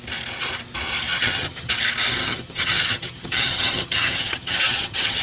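Pencil tracing a drawing through transfer paper, scratching on paper in short, irregular strokes one after another.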